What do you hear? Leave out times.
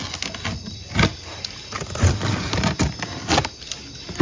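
Cardboard box being opened and its dried-grass packing handled by hand.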